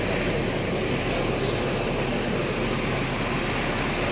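Steady, even drone of idling bus engines and street traffic.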